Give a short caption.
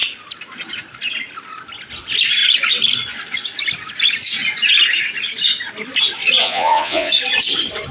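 Budgerigars chirping and chattering in many short, high calls overlapping one another.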